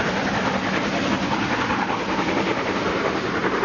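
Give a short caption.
Steam-hauled passenger train rolling past, its carriage wheels clacking steadily over the rail joints.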